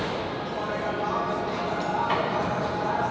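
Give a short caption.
Gym ambience in a large hall: indistinct background voices over a steady hum.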